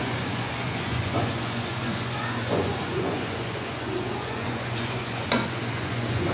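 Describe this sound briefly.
Leftover masala gravy sizzling in a hot pan while a spatula stirs it.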